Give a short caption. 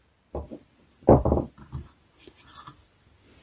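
Handling noise on a wooden workbench: about half a dozen short knocks and thunks at irregular spacing, as a screwdriver and a Chinese diesel air heater are picked up and moved about.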